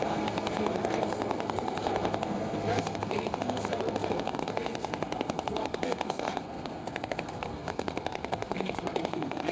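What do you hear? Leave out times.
Super Puma helicopter hovering and flying off.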